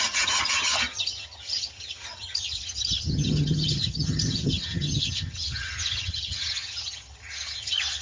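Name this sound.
chaff cutter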